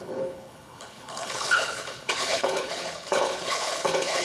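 A Ford car AC compressor being turned over by hand, giving a run of scraping, clattering metallic strokes a few times a second from about a second in. The compressor is still stiff to turn and warm.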